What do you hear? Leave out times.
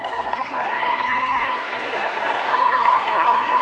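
Audience applauding.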